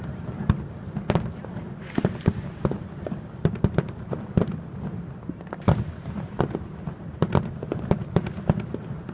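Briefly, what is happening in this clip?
Aerial fireworks display.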